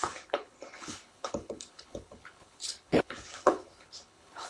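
Kittens' claws scrabbling and tapping on a plastic scale tray: scattered light clicks and scratches, with a sharper knock of the tray about two-thirds of the way through.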